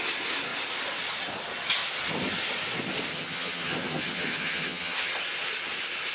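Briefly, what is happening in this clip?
GWR 5700 class pannier tank steam locomotive working slowly with its goods wagons and brake van: a steady steam hiss.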